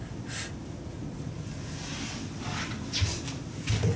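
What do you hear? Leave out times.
A cabinet being opened and closed in a small room, heard as a cluster of knocks and bumps.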